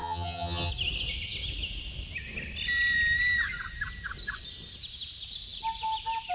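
Birds calling and chirping over a low rumble. A short call of a few notes stepping down in pitch comes near the start and again about five and a half seconds in.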